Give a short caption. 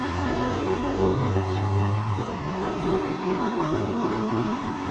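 Fiat 126p rally car's two-cylinder engine heard from inside the cabin, pulling under acceleration with its pitch slowly climbing.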